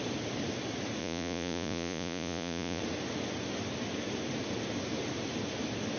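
Steady, even rushing of water from a small waterfall and rapids in a creek.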